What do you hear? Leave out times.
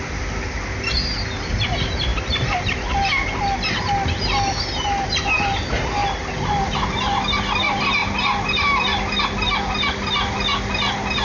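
A flock of waterfowl calling on the water.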